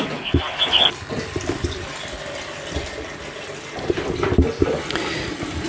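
The tail of a received digital (DMR) radio transmission plays through the computer speaker for about the first second, cut off sharply above the voice range. Low room noise follows, with a few light ticks and a single dull knock about four and a half seconds in.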